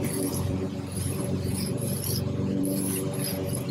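Sidewalk chalk scraping on an asphalt driveway as it is drawn round in big circles: faint, irregular rasping strokes over a low steady hum.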